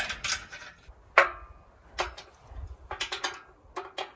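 Metal clinks and clicks of wrenches on a nut and bolt as it is tightened on the steel frame of a log splitter: a string of separate sharp clicks, the loudest about one and a half seconds in with a short metallic ring.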